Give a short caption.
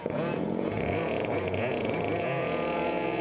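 Yamaha 100cc two-stroke kart engine running steadily just after being started.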